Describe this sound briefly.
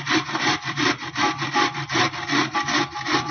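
Carrots being grated on a stainless-steel box grater standing in a large aluminium pot.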